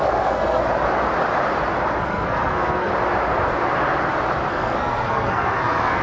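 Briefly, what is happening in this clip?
Steady motorway traffic noise: tyre roar and engines of lorries and cars going by at speed, swelling and easing slightly as vehicles pass.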